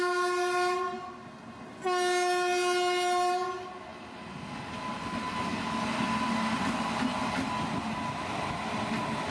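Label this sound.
train horn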